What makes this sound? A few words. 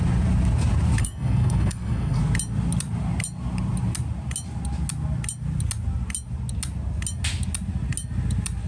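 lighter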